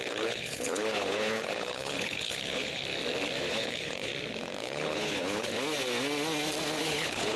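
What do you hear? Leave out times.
KTM 200 EXC two-stroke dirt bike engine revving up and down over and over as it is ridden along a rough trail, with wind noise and a few sharp knocks from the bumps.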